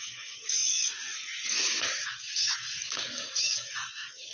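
Small hobby servo motor driven by an Arduino, stepping between set angles: short, faint bursts of gear buzz about once a second, with a couple of small clicks.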